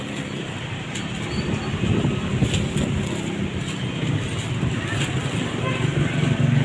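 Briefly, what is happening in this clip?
A motor vehicle engine running nearby.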